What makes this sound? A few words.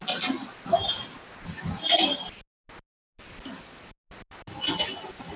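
computer mouse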